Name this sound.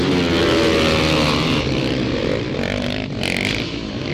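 dirt bike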